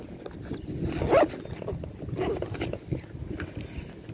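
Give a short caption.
Irregular rubbing, scraping and knocking of an arm and clothing against a body-worn camera's microphone as the angler handles the rod.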